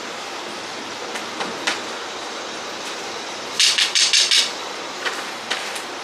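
Spider webs being cleared: a run of five quick, sharp swishing strokes about three and a half seconds in, with a few faint taps before and after, over a steady background hiss.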